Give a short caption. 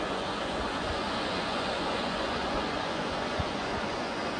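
Steady rushing noise of surf breaking along the shore, with no pauses or single events standing out.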